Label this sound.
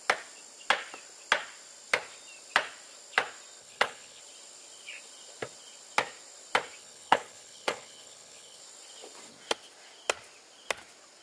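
tool blows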